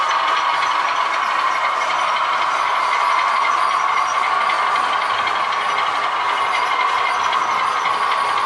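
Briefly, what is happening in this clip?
Sound-fitted OO gauge model diesel locomotive: a DCC sound decoder plays a diesel engine running through the model's small speaker, a steady drone that wavers slightly in pitch.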